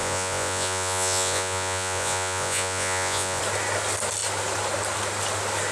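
Eating by hand from a metal plate: fingers mixing rice and chewing, with a few short sharp smacks or clicks, the loudest just under two and a half seconds in and two more close together about a second and a half later. A steady hiss with a low hum runs underneath.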